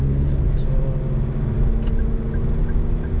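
Cabin sound of a moving Toyota Rush: steady engine hum and road noise, with a faint regular tick a little over twice a second.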